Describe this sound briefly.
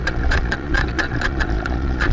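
Motorboat running at towing speed: a steady engine drone with water rushing past the hull and frequent short knocks and buffets.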